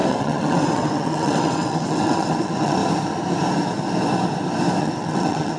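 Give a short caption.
Sheen X300 flamegun burner running on red diesel with a steady rushing noise that fades gradually and evenly as the gun is shut down and the flame dies back.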